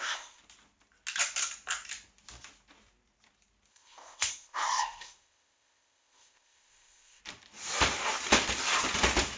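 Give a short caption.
Wrapping paper rustling and crinkling in short bursts as it is handled and folded around a large box.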